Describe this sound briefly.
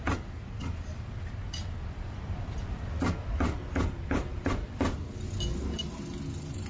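Cleaver chopping grilled pork on a thick wooden chopping block: a handful of spaced chops.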